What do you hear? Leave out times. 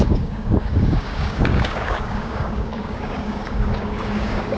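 Wind buffeting the microphone over small waves lapping at a sandy shoreline.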